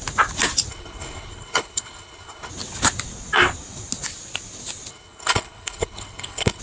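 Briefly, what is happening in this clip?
Small scissors snipping lipstick bullets off their tubes, with the plastic lipstick tubes clicking as they are handled.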